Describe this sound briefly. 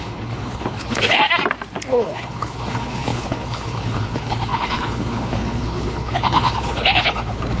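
Goats bleating.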